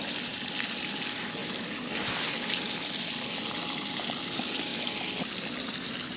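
Steady, even hiss of water noise with a few faint ticks.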